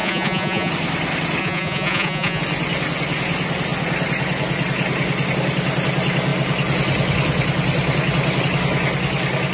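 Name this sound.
tractor engine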